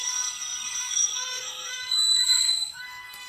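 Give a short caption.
Street traffic with several steady high whining tones.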